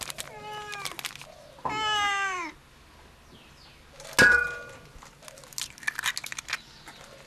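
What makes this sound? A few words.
cat; mixing bowl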